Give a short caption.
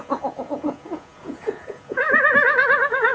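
A person giggling in quick, high pulses that fade out.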